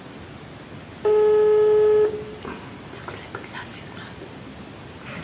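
A mobile phone on speaker playing a ringback tone while an outgoing call rings: a single steady beep about a second long, a little under one and a half seconds in.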